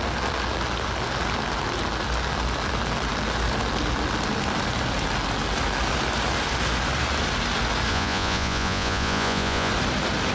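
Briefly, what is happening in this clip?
Heavy rain falling steadily, a dense even hiss.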